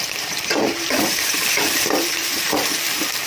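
Ginger, garlic and green chillies sizzling in hot oil in a large aluminium pot. Over the steady hiss come about five scrapes and clinks of a metal utensil stirring them.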